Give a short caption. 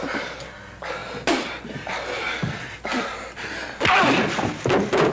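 Two men brawling against a wooden bar: a string of thuds and slams as bodies and fists hit the counter, with grunts of effort.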